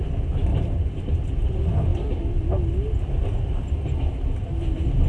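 Passenger train running, heard from inside the carriage: a steady, heavy low rumble of wheels and running gear, with a faint wavering whine about halfway through.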